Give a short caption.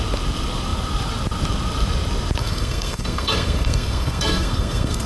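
Steady hiss of rain on a wet city street.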